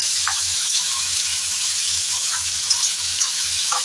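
Diced potatoes and cumin seeds sizzling in hot oil in a kadhai, being stirred with a slotted steel spatula, with short scrapes of the spatula against the pan several times. The potatoes are being fried until lightly golden.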